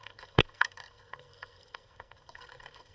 Cuenca, Cuenca, España - #SoundwalkingCuenca 2015-11-19 Wooden bridge, contact mic improvisation
Contact mic improvisation on a wooden bridge on the Júcar River, Cuenca, Spain.
C1 contact microphones -> Sony PCM-D100
19 November 2015, 13:43